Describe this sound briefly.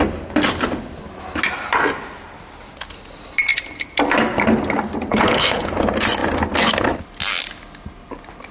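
Ratchet wrench clicking in quick runs as the bolts of a busbar spring bracket's guide elements are tightened. It comes in two spells.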